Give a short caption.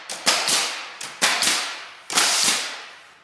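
Pneumatic coil nailer firing nails through pine deck boards into a wooden pallet.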